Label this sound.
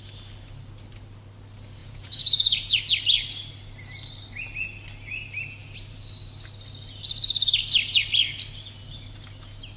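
bird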